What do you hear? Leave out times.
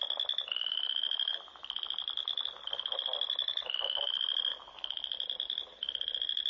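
A frog calling over and over.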